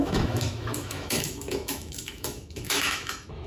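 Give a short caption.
Scattered clinks, knocks and rustles of kitchen things being handled: food containers moved about in a fridge and a hand pump worked on a large water jug.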